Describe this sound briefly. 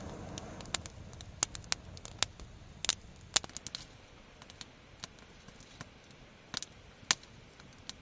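Wood fire crackling with irregular sharp pops, and two brief soft rushes of sound.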